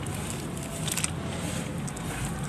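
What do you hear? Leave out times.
A hand squeezing and crumbling wet mud under water in a tub: squelching and crackling, with small splashes, over a steady low rumble.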